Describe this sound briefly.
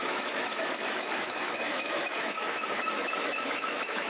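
Many people on the surrounding balconies and rooftops clapping and banging things together in a dense, unbroken clatter.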